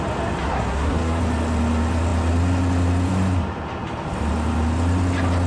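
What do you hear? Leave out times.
Vehicle engines running while a van is driven up a car-carrier trailer's ramp, the engine note rising and falling in long stretches as it climbs.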